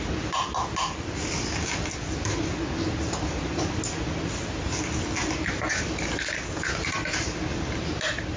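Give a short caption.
Small hard plastic toy pieces clicking and tapping as they are handled, with a few quick runs of rapid clicks, over a faint steady hum.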